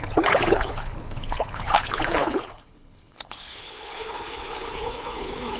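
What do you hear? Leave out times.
Water splashing and sloshing as a person wades through shallow water, in two stretches.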